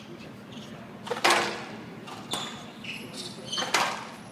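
Squash rally on a glass court: the ball cracking off the rackets and walls in a few sharp hits roughly a second apart, the loudest about one and a half seconds in.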